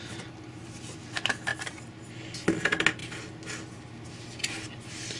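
Scattered small plastic clicks and clatter of camera lenses and lens caps being handled during a lens swap on a Canon 60D DSLR, with the Canon EF 50mm f/1.8 lens being readied to mount. The sharpest click comes near the end.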